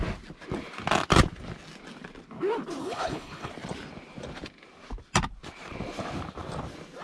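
Soft rifle case being zipped open and handled, the fabric rustling, with two loud short scrapes just before one and a half seconds in and a single sharp snap about five and a half seconds in.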